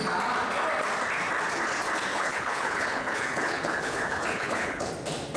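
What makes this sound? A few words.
crowd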